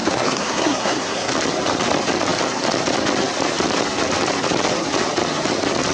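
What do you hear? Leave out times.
Steady rain falling, a dense crackling patter of many drops that does not let up.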